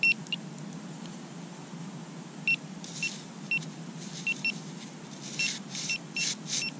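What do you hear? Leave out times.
Metal-detecting pinpointer probe beeping in quick runs of short high beeps that come and go as it is swept through loose sand, homing in on a buried coin (a penny), with the sand scraped and sifted by hand in between.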